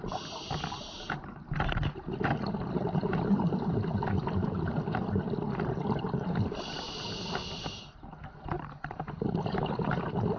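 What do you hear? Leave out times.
Scuba diver breathing on a regulator, heard underwater.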